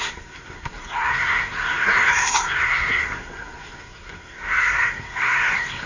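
Harsh animal calls: a run of calls for a couple of seconds, then two short calls near the end.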